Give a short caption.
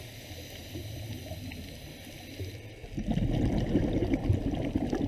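Scuba diver's regulator breathing heard underwater through a camera housing.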